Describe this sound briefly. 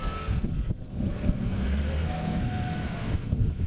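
John Deere compact wheel loader's engine running.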